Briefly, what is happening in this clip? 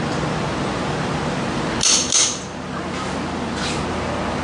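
Farrier's hammer driving horseshoe nails into a hoof wall.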